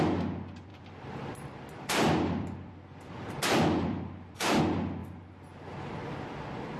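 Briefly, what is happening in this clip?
Gunshots from a firearm on an indoor range, each ringing and echoing briefly off the walls.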